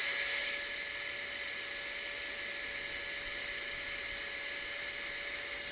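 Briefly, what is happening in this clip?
Flextail battery-powered mini air pump in deflate mode, sucking the air out of an inflatable sleeping pad.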